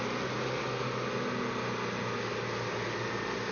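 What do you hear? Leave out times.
Kubota combine harvester's engine running steadily as the tracked machine is driven over a ramp bridge.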